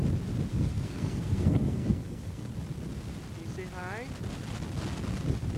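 Wind buffeting a camcorder microphone: a low rumble, strongest in the first two seconds. About four seconds in there is one short, high, gliding voice-like sound.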